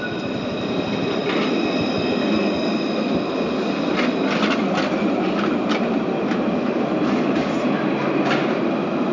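A tram running by on its rails: a steady rumble with a thin, high, steady squeal over it and a few sharp clicks about halfway through.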